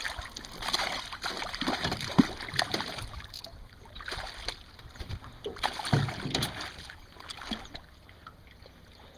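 Hooked northern pike thrashing and splashing at the water's surface beside a small boat, in irregular bursts that die away over the last couple of seconds as the fish is lifted clear.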